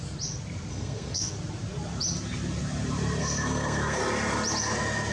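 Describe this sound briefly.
A bird chirping.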